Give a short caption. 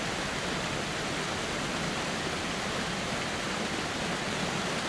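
Steady rushing of a waterfall, an even hiss of falling water with no change throughout.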